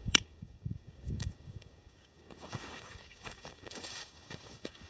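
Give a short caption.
Scattered plastic clicks and rustling as the snap-fit clips of a small power bank's plastic case are pried and pulled apart.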